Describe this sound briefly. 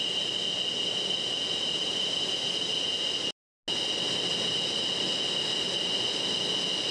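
Twin Klimov RD-33 turbofans of a MiG-29 Fulcrum running at ground idle.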